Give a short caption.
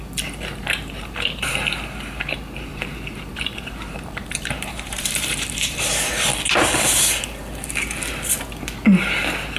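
A person chewing and biting deep-fried seafood close to the microphone, fairly quietly: a steady run of small wet clicks and crunches.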